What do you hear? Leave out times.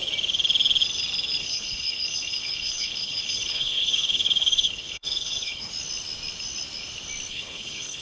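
Night insects chirping in a steady chorus of repeated high trills.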